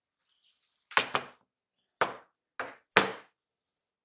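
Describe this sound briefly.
Steel hand tools and small brass blow-torch parts clinking and knocking against each other and the workbench: scattered light clicks.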